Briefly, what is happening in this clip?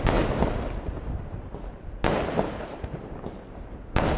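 Firecrackers bursting.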